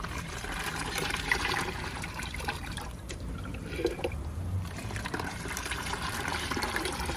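Compost tea being poured from a jar into a bucket of water, splashing and trickling, with the jar dipped and sloshed in the bucket between pours. The tea is being diluted for watering plants.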